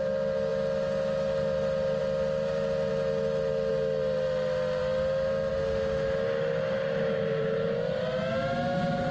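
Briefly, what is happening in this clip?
FPV quadcopter's electric motors and propellers whining steadily over a rush of air, with the pitch drifting slowly with throttle.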